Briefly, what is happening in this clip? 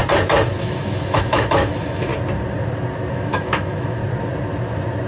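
Metal spatula knocking and scraping against a frying pan of fried rice.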